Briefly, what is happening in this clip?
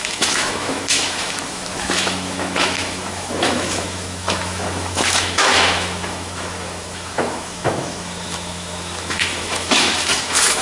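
Slow, irregular footsteps and shoe scuffs on a concrete floor.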